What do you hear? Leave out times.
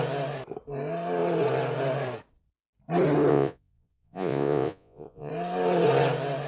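Bear roaring, a series of five deep, pitched roars with short pauses between them.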